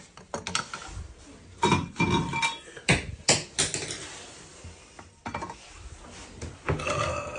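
A few sharp clinks and knocks of hard metal objects being handled, some ringing briefly. They cluster about one and a half to three and a half seconds in and again near the end.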